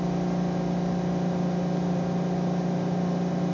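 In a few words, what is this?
machine hum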